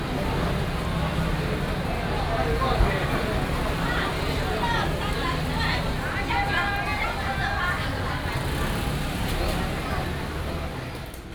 三重中央市場, New Taipei City - Walking in the market
Walking in the traditional market
New Taipei City, Taiwan, 23 April